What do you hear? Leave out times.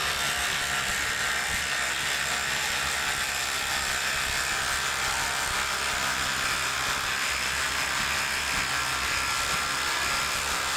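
Ryobi brushless impact drivers hammering steadily under heavy load, driving 10-inch by 3/4-inch lag screws into wood with no pilot hole. A continuous rapid impact rattle that never lets up.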